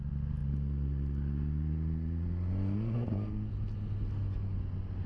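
Suzuki GSX-R1000R inline-four sportbike engine pulling away under throttle, heard from inside the rider's helmet. The revs climb steadily for about three seconds, then drop sharply at a gear change, and the engine runs on steadily.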